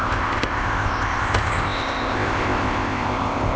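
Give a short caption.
Steady outdoor background noise with a low rumble, and a few faint crunching footsteps on gravel.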